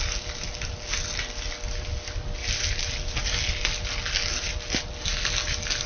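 Plastic courier packaging crinkling and rustling in irregular bursts as it is handled and opened by hand.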